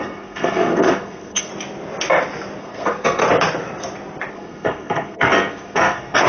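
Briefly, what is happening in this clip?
Irregular knocks, clicks and scrapes of heavy-duty plugs, coupler and flex being handled and laid out for connection.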